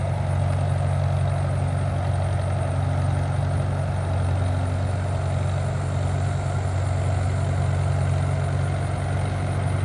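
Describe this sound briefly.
1941 Farmall H tractor's four-cylinder engine running steadily as the tractor is driven over grass.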